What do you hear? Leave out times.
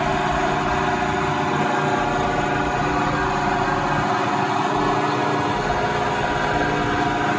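Vertical milling machine face milling a metal block: the spindle and cutter run steadily while the table feeds the workpiece past the cutter, giving an even machine hum made of many steady tones.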